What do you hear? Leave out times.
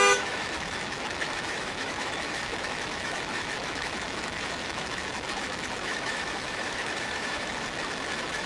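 Steady running noise with a faint high whine from an RC buggy driving along a road.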